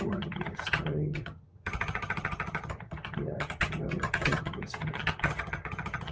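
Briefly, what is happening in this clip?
Rapid typing on a computer keyboard.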